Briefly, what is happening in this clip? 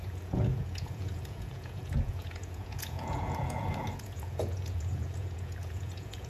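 An egg deep-frying in hot oil in a small pan: a steady soft sizzle broken by a few sharp pops of spattering oil.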